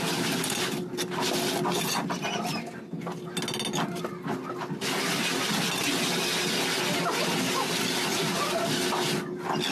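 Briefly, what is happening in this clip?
Mason's steel trowel scraping and clinking against wet cement mortar and concrete hollow blocks as mortar is scooped, spread and blocks are set, in irregular scrapes and taps.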